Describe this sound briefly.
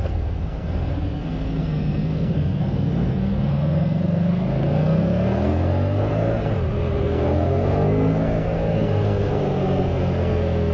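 KTM 1290 R's V-twin engine under hard riding, the revs climbing and dropping over and over as the bike drives out of bends and backs off into the next. Rushing wind noise runs underneath.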